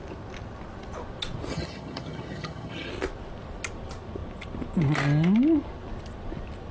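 A person eating fresh blood cockles: slurping the meat from the shell, then soft chewing with scattered small clicks. About four and a half seconds in comes one short, loud closed-mouth "mmm" whose pitch dips and then rises.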